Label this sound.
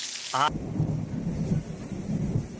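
rainstorm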